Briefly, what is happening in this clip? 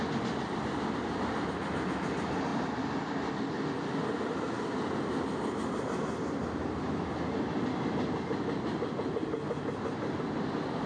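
CN manifest freight train's autorack cars rolling past, a steady, loud noise of steel wheels running on the rails.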